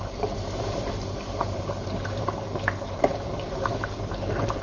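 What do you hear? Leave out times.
Pot of chicken stock (yakhni) with soaked rice in it coming to the boil for pulao, bubbling with many small scattered pops, over a low steady hum.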